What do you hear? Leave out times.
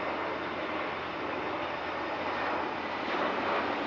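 Airbus A321 airliner's twin jet engines on final approach with the landing gear down.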